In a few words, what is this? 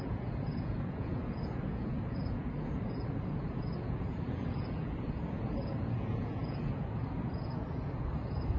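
cricket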